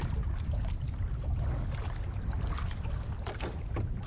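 Wind buffeting the microphone as a steady low rumble over open sea, with water lapping and a few light clicks near the end.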